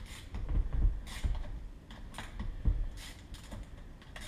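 A small 10 mm wrench loosening the cylinder head bolts on a Honda XR70 engine: irregular metal clicks and taps, with a couple of dull knocks on the workbench.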